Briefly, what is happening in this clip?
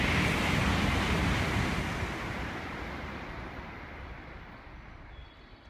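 Shinkansen bullet train passing through a station at close to 300 km/h without stopping.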